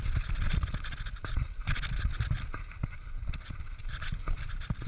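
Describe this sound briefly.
Mountain bike riding fast down a dirt forest trail: wind rumbling on the camera microphone, tyres on the dirt, and frequent rattles and knocks from the bike over bumps.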